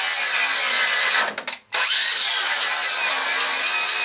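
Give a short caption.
Angle grinder with a flap disc grinding a steel car floor pan, its whine rising and falling as the load changes.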